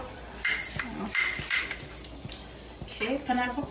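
Kitchen tongs knocking against a nonstick frying pan of cream three times, each knock with a short ring, the second the loudest. A woman's voice starts near the end.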